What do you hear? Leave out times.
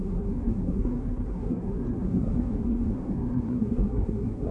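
Car cabin noise picked up by a dash cam.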